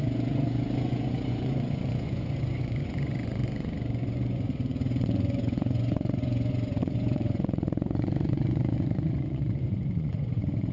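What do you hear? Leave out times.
ATV engine running under load on a muddy trail.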